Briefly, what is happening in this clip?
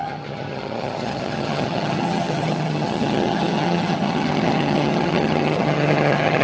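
Diesel railbus engine running and slowly growing louder, with a steady low hum.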